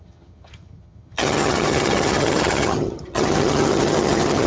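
Fully automatic gunfire: two long bursts, the first starting about one and a half seconds in and the second following after a brief pause, echoing in a concrete indoor firing lane.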